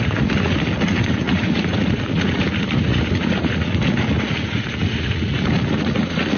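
Mountain bike rolling fast over a loose gravel and stone track: the tyres crackle over the stones and the bike rattles with the bumps, in a steady stream of small clicks.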